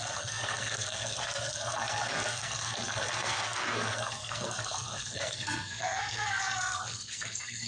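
Breaded catfish fillets frying in a pot of hot oil: a steady sizzle and bubbling, with a couple of sharp knocks about two and a half and three and a half seconds in.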